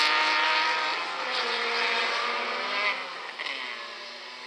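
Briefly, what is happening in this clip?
Several autocross cars racing on a dirt track.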